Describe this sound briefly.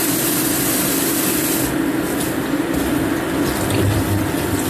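Water pouring from a pot into a pot of beef stew in tomato sauce, a steady splashing fill as liquid is added for the braise.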